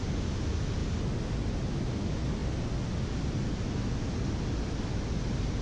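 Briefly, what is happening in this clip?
The Pailón del Diablo waterfall heard close to its plunge pool: a steady, even rush of falling water with no break or change.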